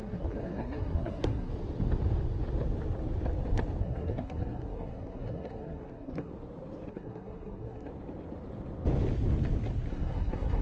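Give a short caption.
Wind buffeting the microphone over the rumble of an electric skateboard's rubber wheels rolling on cracked asphalt, with a few sharp clicks.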